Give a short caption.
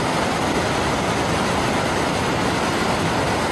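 Fast mountain river rushing over rocks in a steady, even wash of whitewater noise.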